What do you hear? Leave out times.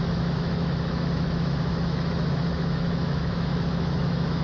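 Van's RV-12 light aircraft's Rotax 912 engine and propeller running steadily, a constant drone with no change in pitch or level.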